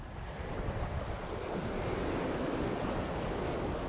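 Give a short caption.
Small ocean waves breaking and washing up a sandy beach.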